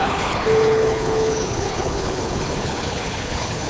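Steady background noise of a busy indoor shopping mall, with a short held tone about a second in.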